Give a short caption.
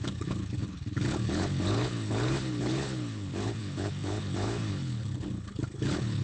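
Honda CRF110 dirt bike's single-cylinder four-stroke engine running just after its first cold start, the throttle blipped in repeated rises and falls of revs.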